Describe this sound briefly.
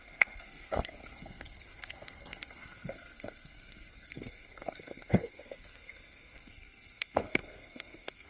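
Muffled underwater ambience picked up by a GoPro in its waterproof housing just below the surface over a coral reef: a steady hiss with irregular sharp clicks and knocks scattered throughout.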